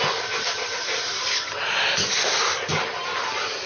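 A dog panting, with a few short soft thumps.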